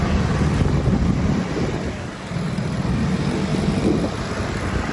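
Wind rumbling on a handheld phone's microphone, over general street and traffic noise.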